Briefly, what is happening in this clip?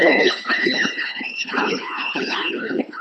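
A flock of gulls calling.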